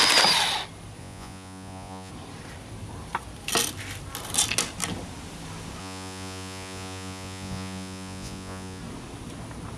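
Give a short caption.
Cordless drill-driver boring into a wooden board with a 25 mm spade bit.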